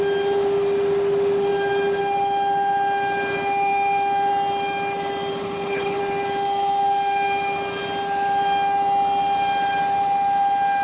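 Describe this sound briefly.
OMNI 1325 CNC router spindle running at high speed with a steady high-pitched whine, its bit milling a wooden board with a rough cutting noise underneath.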